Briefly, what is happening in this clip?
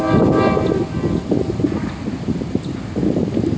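Passenger train rolling slowly toward the microphone, pushed by its diesel locomotive.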